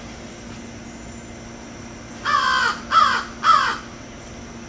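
A crow cawing three times in quick succession about two seconds in, each caw dropping in pitch at its end.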